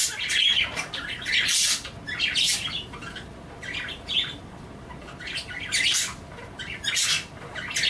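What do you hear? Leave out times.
Pet budgerigars chattering: many short, sharp chirps and squawks following one another irregularly, with brief pauses between runs.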